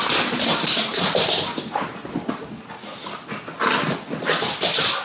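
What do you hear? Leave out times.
Two dogs play-wrestling, with a quick run of short, noisy huffing breaths and scuffles.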